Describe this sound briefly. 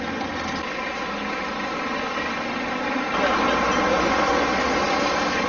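Vehicle engines running steadily, a constant droning tone.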